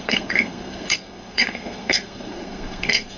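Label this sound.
spoon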